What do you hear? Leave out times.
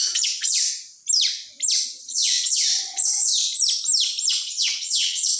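Baby otter crying.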